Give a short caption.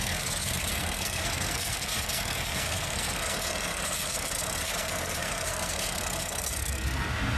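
Freight train moving off behind Union Pacific and Cotton Belt–painted diesel locomotives, the engines and wheels running steadily as the sound slowly fades.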